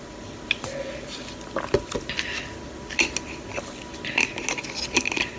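Plastic drink bottle handled: scattered sharp clicks and crinkles of the thin plastic, the loudest about two-thirds of the way in, then a run of small clicks as the plastic screw cap is twisted back on near the end.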